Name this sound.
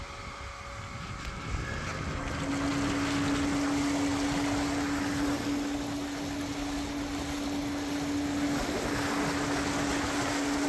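electric outboard motor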